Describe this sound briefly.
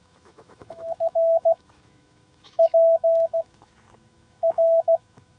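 Morse code (CW) from a QCX Mini transceiver: a single steady mid-pitched tone keyed into dots and dashes in four short groups, a station sending its call sign.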